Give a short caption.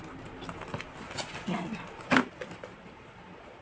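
Metal swivel clasps and strap hardware of a handbag clinking and clicking as the strap is hooked on, with a few sharp clicks.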